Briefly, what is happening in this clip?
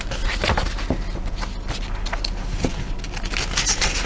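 Paper pages of a magazine being turned and handled.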